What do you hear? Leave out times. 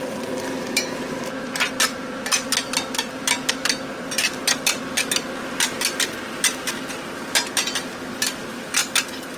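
Oyster omelettes sizzling on a large round iron griddle, under a steady hum.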